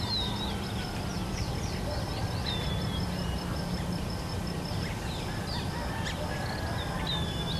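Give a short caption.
Birds calling in woodland: many short, high chirps and down-slurred notes, scattered and repeated, over a faint steady high tone.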